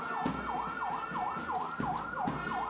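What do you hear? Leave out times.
Ambulance siren in a fast yelp.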